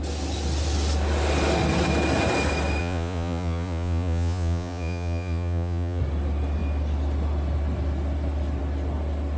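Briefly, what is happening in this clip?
Long Island Rail Road diesel push-pull train with bilevel coaches rolling into the station and braking to a stop close by. A steady low drone runs under the rumble of the wheels.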